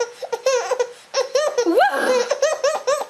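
Baby laughing in quick repeated bursts, with a short break about a second in and a long high rise and fall about one and a half seconds in.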